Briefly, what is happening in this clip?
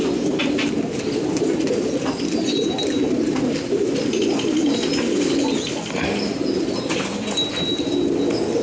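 A flock of domestic racing pigeons cooing, many low, warbling calls overlapping without a break.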